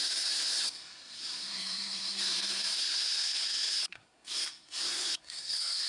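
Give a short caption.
Power drill running in several bursts.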